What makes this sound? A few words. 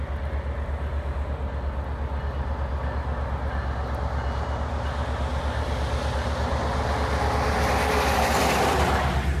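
train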